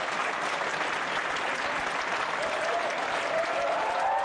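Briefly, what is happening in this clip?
A large theatre audience clapping steadily at a curtain call.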